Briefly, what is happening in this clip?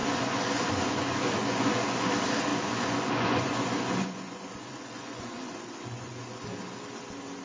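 A 0.5 mm airbrush running at about 30 psi, hissing as it sprays pearl white paint.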